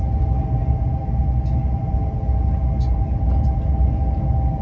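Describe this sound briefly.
Interior of a Class 350 Desiro electric multiple unit running at speed: a steady low rumble of wheels on rail.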